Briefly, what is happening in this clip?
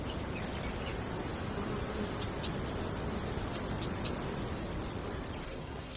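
Summer meadow ambience.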